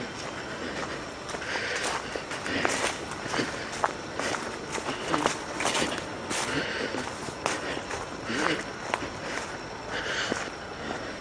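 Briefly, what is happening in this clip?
Footsteps on a sandy trail covered in dry leaves, going on at a walking pace.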